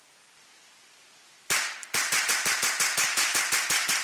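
Semi-automatic .22 rifle, a Ruger 10/22 fed from a BX-25 magazine, firing: one shot about one and a half seconds in, then a rapid string of shots at about seven a second.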